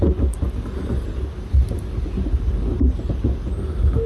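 A few faint clicks and knocks of a plastic glue-tab dent lifter being handled and set over a glued pull tab on a car body panel, the sharpest click at the very start.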